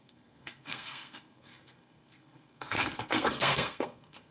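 Plastic packaging bag crinkling and small plastic parts clicking against a tabletop as ring-light mount pieces are handled: a brief faint rustle about a second in, then a louder run of crackles and clicks near the end.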